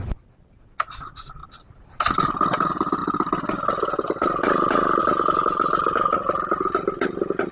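A chainsaw running faintly at a steady pitch, with many irregular clicks and knocks over it. It comes in a little over one and a half seconds in, after a short quiet stretch with a few clicks.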